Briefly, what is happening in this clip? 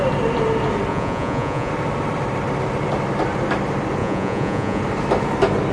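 CNC router spindle cutting into a wooden door panel: a loud steady high whine over the hiss of the bit chipping wood.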